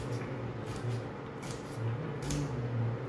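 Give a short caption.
Kitchen knife cutting through onions over a steel plate: a string of irregular crisp clicks and snaps, with a low hum underneath.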